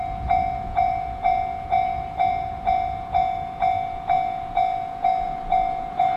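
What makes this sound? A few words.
level crossing bell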